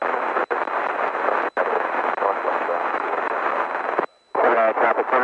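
Aviation radio chatter: a pilot's voice over the aircraft radio, thin and narrow, making a position report on the common traffic frequency. It cuts out very briefly twice, then drops out for a moment near the end before the voice comes back.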